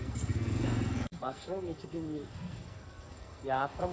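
A motor vehicle engine running close by in a busy street, with people's voices over it. The sound cuts off abruptly about a second in, then street hum and short snatches of talk carry on.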